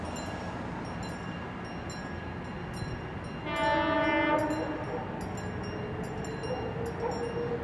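MLW diesel locomotive approaching with a low engine rumble, sounding one horn blast about three and a half seconds in that lasts about a second. A level-crossing warning bell rings in quick, regular strokes throughout.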